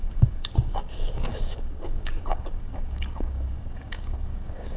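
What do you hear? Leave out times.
Close-miked mouth noises of a person chewing and biting food, with many small sharp crunches and wet clicks.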